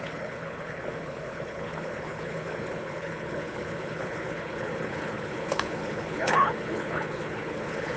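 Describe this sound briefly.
Jeep Wrangler engine running at a low, steady idle as the Jeep crawls slowly forward over a rocky dirt trail, with a few sharp clicks of stones under the tyres.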